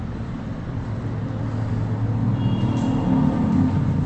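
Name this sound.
background rumble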